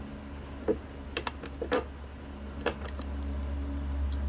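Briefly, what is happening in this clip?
Scattered sharp clicks and taps of small metal parts and a hand tool being handled on a wooden workbench, half a dozen separate strokes, over a low steady hum.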